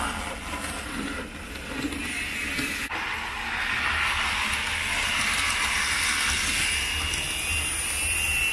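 N-gauge model train running along the track, a steady whirring of its small motor and wheels. It gets louder from about three and a half seconds in as it passes close by, with a single sharp click a little before that.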